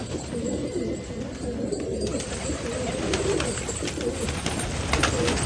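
A flock of domestic pigeons cooing, with wing flapping and clatter coming in from about halfway as birds take off.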